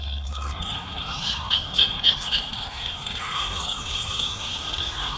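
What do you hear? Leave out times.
Sacred kingfisher calling.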